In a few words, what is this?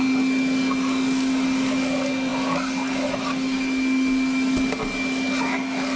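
vacuum cleaner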